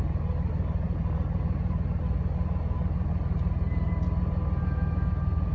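Steady low rumble of a vehicle's engine and tyres, heard from inside the cabin as it drives slowly.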